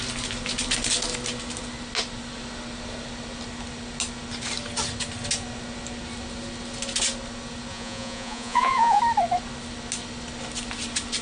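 Scattered clicks, taps and short scrapes of tools handled on a plywood work table as the center of a wooden board is marked out. There is a short wavering squeak about eight and a half seconds in, over a steady low hum.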